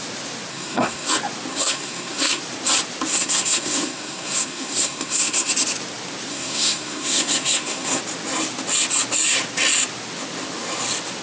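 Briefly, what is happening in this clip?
Pencil drawing on paper: the pencil tip scratches faintly in many short strokes, a few at a time with brief pauses between.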